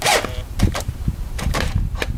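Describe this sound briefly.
Cordless drill driving the lead screw of a portable scissor jack, lifting a Lambretta scooter under load.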